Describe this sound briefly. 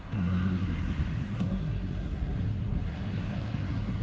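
Car on the road.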